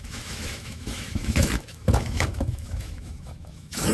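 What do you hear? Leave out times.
Rustling, scraping and several sharp knocks from someone shifting about and handling things under a truck, over a low steady hum.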